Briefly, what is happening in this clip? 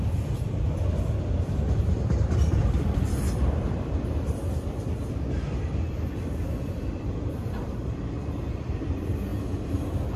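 Autorack freight cars rolling past at a grade crossing: a steady, loud rumble of wheels on the rails, with brief high-pitched wheel squeals several times.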